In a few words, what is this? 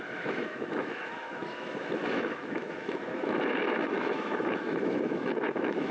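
ATV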